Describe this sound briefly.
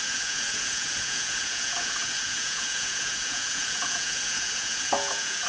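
Thin stream of tap water running steadily into a stainless steel sink.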